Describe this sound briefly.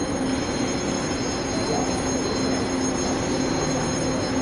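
Steady running noise of a train.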